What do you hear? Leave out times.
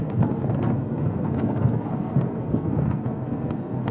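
Open safari vehicle driving along a rough dirt track: steady engine and road noise with frequent knocks and rattles from the bumps.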